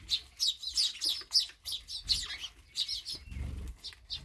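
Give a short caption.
A flock of Eurasian tree sparrows chirping busily at a seed feeder, in dense bursts of rapid chirps with brief lulls. Wings flutter now and then as birds land and take off.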